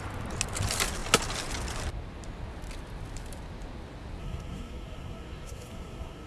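Dry vine cuttings and brush rustling and crackling as they are handled and stepped on, with many small snaps. This stops abruptly about one and a half seconds in, leaving a quiet outdoor hush with a faint low rumble and a few soft ticks.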